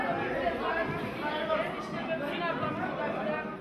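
Several people talking at once, overlapping conversational chatter among a crowd of guests.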